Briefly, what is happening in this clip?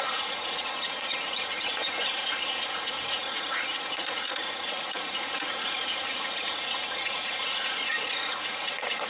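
Outdoor pond ambience.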